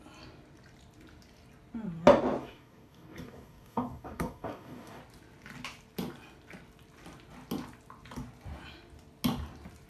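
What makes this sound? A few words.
utensil on bowl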